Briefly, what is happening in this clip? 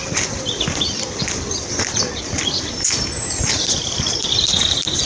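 Small songbirds chirping and twittering.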